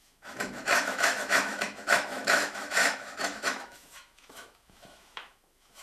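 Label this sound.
hand saw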